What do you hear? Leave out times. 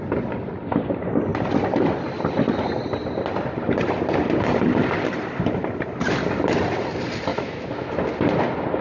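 New Year's Eve fireworks across a city: many rockets and firecrackers going off at once, a continuous rumbling crackle broken by frequent sharp bangs.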